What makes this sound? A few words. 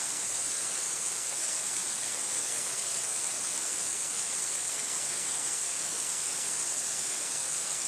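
rain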